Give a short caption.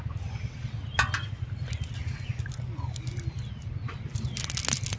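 A nylon cast net being handled: the mesh rustling and crackling, with scattered sharp clicks as its chain of sinkers knocks together, over a steady low rumble.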